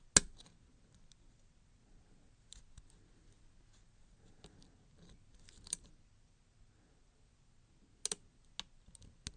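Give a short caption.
Irregular sharp metal clicks of a hook pick working the pin stacks of a brass euro-profile cylinder lock held under tension, single-pin picking. The clicks come singly and in small clusters.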